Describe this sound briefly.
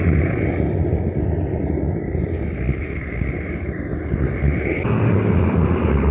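Hand-pumped liquid-fuel blowtorch burning with a loud, steady rushing noise as its flame singes the hair off a moose's head and lip.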